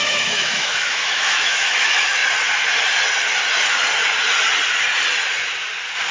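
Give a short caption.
Passenger train running past the platform at speed: a steady rushing noise of the coaches going by.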